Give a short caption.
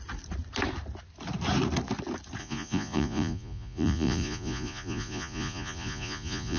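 Lop-eared pet rabbit chewing hay close to the microphone: a fast, steady run of small crunching clicks.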